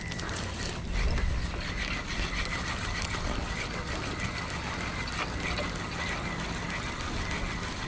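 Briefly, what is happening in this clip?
Spinning reel being cranked steadily, a mechanical whir with fine ticking, as a hooked fish is reeled in on a float rod.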